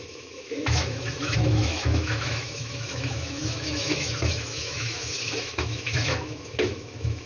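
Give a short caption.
Thick curry bubbling and sizzling in an open aluminium pressure cooker.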